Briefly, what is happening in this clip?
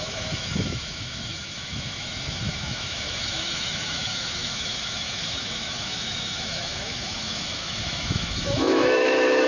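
Small tank steam locomotive standing at a platform with steam hissing steadily.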